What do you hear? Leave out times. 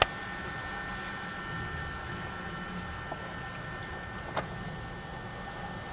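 Underwater swimming-pool sound.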